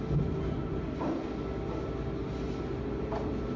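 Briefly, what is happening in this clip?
Steady low mechanical drone of a running engine, with a few steady tones over a continuous rumble.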